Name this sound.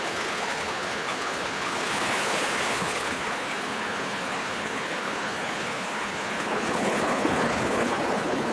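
waterfall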